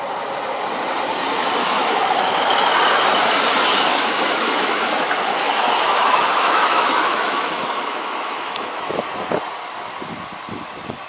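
Class 153 single-car diesel multiple unit passing close by: engine and wheel-on-rail noise build to a peak midway and fade as it moves away. A few short knocks come near the end.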